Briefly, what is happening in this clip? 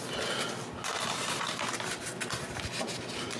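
Plastic Blu-ray case being handled and opened.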